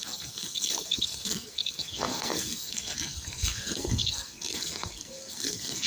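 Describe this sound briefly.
Water buffalo grazing close by: faint, irregular sounds of grass being torn and chewed.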